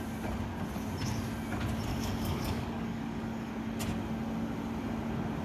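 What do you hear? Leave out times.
Rear-loading recycling truck's diesel engine running at idle.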